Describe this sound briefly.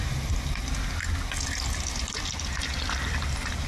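Sharp metallic clicks of a steel slotted spatula and eggs being tapped and cracked over a pan of fried bitter gourd slices. Hot oil crackles and sizzles as the raw eggs go in, over a low steady hum.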